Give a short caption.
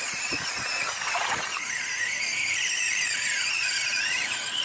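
High-pitched whine of Axial SCX24 micro RC crawlers' small electric motors and geartrains, rising and falling in pitch as the throttle changes.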